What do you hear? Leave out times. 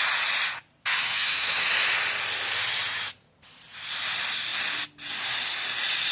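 Airbrush spraying a blue base coat onto a small plastic model seat.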